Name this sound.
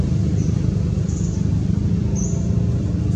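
bird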